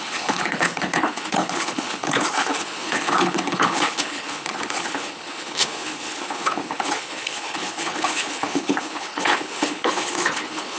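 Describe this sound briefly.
Cow leather on a Jaguar X-Type rear door panel being handled: irregular rustling, rubbing and crinkling as fingers press, flex and slide along the leather, with many small clicks.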